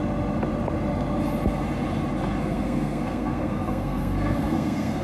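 JCB backhoe loader's diesel engine running steadily as the backhoe arm works the soil, with two sharp knocks about a half and one and a half seconds in.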